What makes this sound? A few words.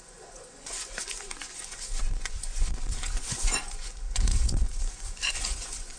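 microphone rumble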